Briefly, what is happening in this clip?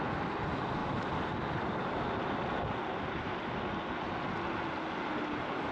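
Riding a Solar FF Lite electric scooter at speed: steady wind rush and tyre noise with a faint motor whine underneath.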